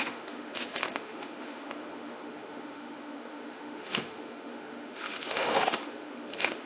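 Plastic comic-book bags crinkling and rustling as bagged comics are picked up and laid down on a pile, in several short bursts, the longest about five seconds in. A faint steady hum runs underneath.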